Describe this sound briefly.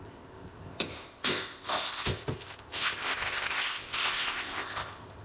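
Repeated sharp knocks and clatter of metal tongs, a serving spoon and stainless-steel lids at a hot dog steam table.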